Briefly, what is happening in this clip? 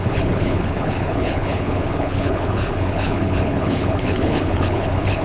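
Pencil lead scratching on paper in short sketching strokes.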